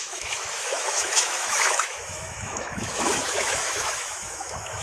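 Small waves washing up over shoreline sand, with wind rumbling on the microphone and a few faint scrapes of hands digging in wet sand.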